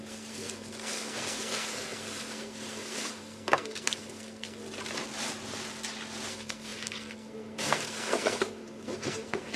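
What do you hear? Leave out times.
Clothing and costume fabric rustling and being handled as someone dresses.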